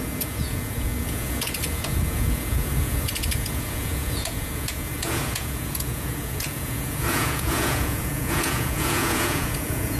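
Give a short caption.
Torque wrench on an extension tightening cylinder head bolts to 40 Nm: scattered sharp clicks and a few short stretches of ratcheting, over a steady low rumble.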